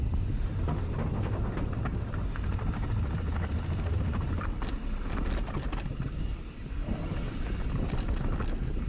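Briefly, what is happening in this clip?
Mountain bike descending a rough dirt and rock trail: tyres rolling and the bike rattling over bumps.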